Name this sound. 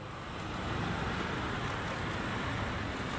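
car horn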